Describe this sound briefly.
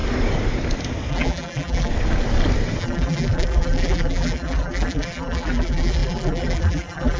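Wind buffeting a GoPro's microphone during a fast mountain bike descent, mixed with the rumble of knobby tyres on packed dirt and the clicks and rattles of the bike over bumps.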